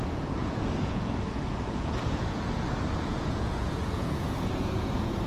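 Steady rush of water pouring through a dam spillway and churning along the fast river current below it.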